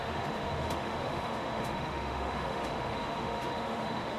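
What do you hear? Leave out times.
Cab noise of a moving electric monorail on rubber tyres: a steady running rumble with motor whine and a constant high-pitched tone.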